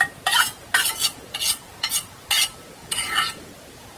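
Metal spoon scraping thick white glue out of a stainless steel measuring cup, in a run of short scrapes and light metallic clinks about two a second.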